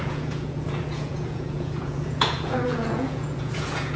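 Nuna Demi Grow stroller frame being unfolded by hand: three sharp clicks and clacks from its joints and latches, at the start, about two and a half seconds in and near the end.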